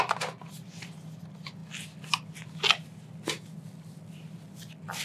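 Handling noise of a Hushme Classic voice mask being put on over the mouth: irregular rustling, scraping and clicking, with a faint steady low hum underneath. It all cuts off suddenly near the end.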